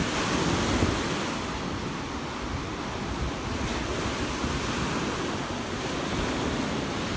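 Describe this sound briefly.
Lake Erie waves breaking and washing up a sandy beach: a steady rush of surf that swells now and then as a wave comes in.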